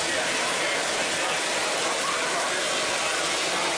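DJI Inspire 1 quadcopter flying close by, its spinning propellers giving a steady whir, mixed with the chatter of a crowd in a large hall.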